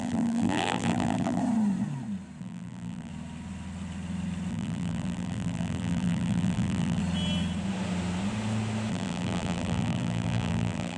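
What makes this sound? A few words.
sports car engine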